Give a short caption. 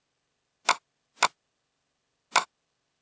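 Six sharp computer mouse clicks, irregularly spaced, over a silent background.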